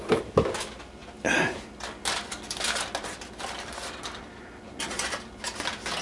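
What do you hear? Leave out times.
Aluminium foil crinkling and rustling in irregular crackles as it is pulled loose from the edges of a baking dish.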